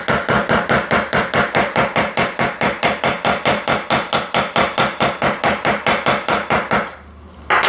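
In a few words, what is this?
hammer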